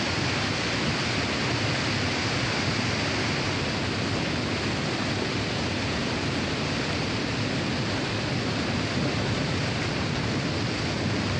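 Debris flow of mud and boulders moving down a rocky channel: a loud, steady rushing noise without separate knocks.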